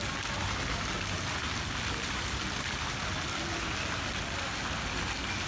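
Fountain's row of vertical water jets splashing steadily down into its shallow basin.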